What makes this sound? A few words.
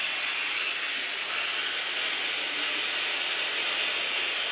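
pump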